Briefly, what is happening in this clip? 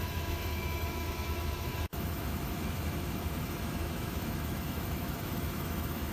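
Military helicopter cabin noise: a steady turbine and gearbox whine over a heavy low rotor rumble.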